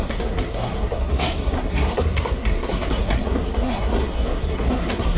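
Loaded freight train of gondola cars rolling past, wheels clacking irregularly over the rails over a steady low rumble.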